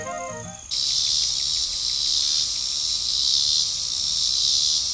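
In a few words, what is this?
insects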